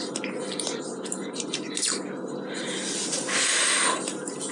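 A few small mouth clicks and lip smacks, then about three and a half seconds in a hard breath blown out through pursed lips for about half a second, a reaction to the burn of a spoonful of Tabasco hot sauce just swallowed.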